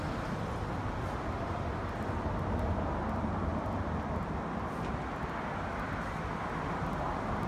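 Road traffic on a wide street: a steady wash of passing car noise.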